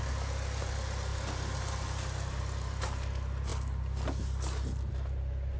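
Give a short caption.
2002 Saturn L200's 2.2-litre four-cylinder engine idling steadily, running again after a crank-no-start fault was fixed.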